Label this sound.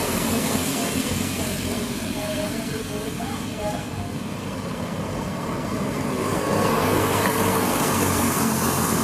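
go-kart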